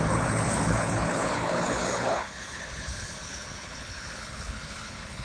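Single-engine floatplane's engine and propeller running as it lands on the water, with a high whine that slowly falls in pitch. The engine sound drops sharply nearly two and a half seconds in, then carries on more quietly.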